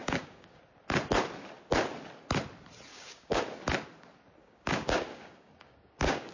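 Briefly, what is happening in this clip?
Pangu 'Twister' 128-gram, 16-shot firework cake firing: a rapid, irregular string of about thirty sharp bangs, each with a short echoing tail, made up of the tubes launching and the shells bursting overhead.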